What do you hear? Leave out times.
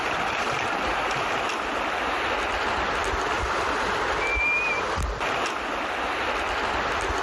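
Steady rush of flowing river water, with scattered low thumps and a few clicks.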